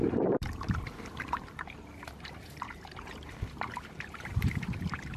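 Water sloshing and splashing in a metal bucket worked through a muddy puddle, cutting off abruptly under a second in. After that, only faint small splashes and clicks in shallow mud.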